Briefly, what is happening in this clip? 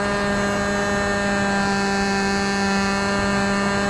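Brushless outrunner motor (Hawking 2826, 2200 Kv) spinning a 6x4 APC pusher propeller, heard from a camera on board the flying RC plane.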